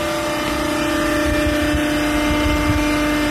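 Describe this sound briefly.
Hydraulic textile baler's pump motor running with a steady whine, with a few light knocks along the way.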